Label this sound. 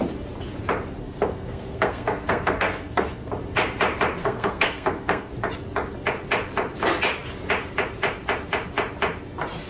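impacts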